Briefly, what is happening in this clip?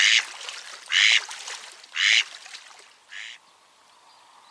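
Hen mallard-type live decoy duck quacking.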